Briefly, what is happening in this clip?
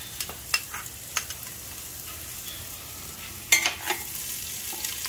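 Sliced ginger sizzling in hot cooking oil in a stainless steel pot.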